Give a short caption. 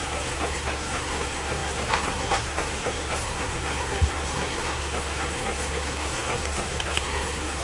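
Alaskan Malamute puppies nursing from their mother: faint dog sounds over a steady hiss and low hum.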